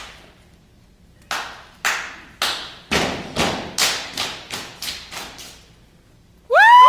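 A step team's body percussion: about ten sharp claps and slaps in a steady beat of roughly two a second, then a short pause. Near the end, a loud, sustained shout from several children's voices at once.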